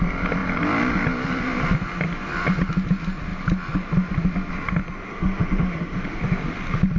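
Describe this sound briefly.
Motocross dirt bike engine ridden hard, revving up and down through the gears.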